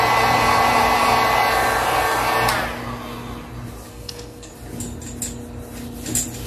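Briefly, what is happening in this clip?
Handheld electric heat gun running with a steady fan whir as it heats a vinyl seat cover to shrink it onto the cushion.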